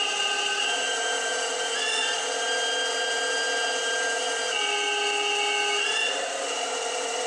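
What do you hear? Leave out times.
Hydraulic pump of a 1:8 scale model Caterpillar 390D excavator running with a steady whine while the boom, stick and bucket move. Its pitch shifts several times as the load changes.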